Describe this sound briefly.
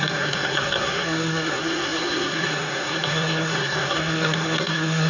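A steady low hum with faint scattered clicks.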